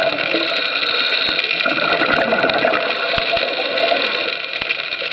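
Underwater sound picked up by a camera in its housing: a steady, water-like rushing with many faint clicks.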